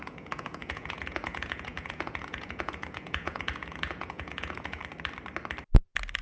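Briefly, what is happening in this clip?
Continuous fast typing on an MM Studio Class60 custom 60% mechanical keyboard fitted with TU switches: a dense run of key clacks.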